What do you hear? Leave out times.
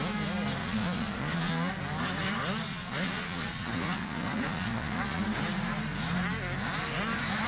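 Several motocross dirt bike engines revving on the track, overlapping, their pitch rising and falling without a break as riders throttle on and off over the jumps.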